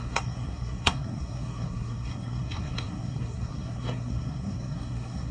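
A few light clicks and taps of a utensil against a plastic container as cooked rice is scooped out, over a steady low room hum.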